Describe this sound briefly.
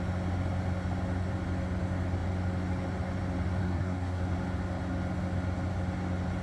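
Blaw-Knox PF400-A tracked asphalt paver's John Deere four-cylinder turbo diesel running steadily.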